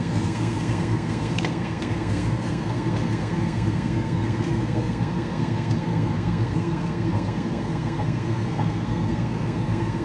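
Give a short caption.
Steady hum of fish-room aquarium equipment, a low mechanical drone with a few even tones under a hiss of moving air and water.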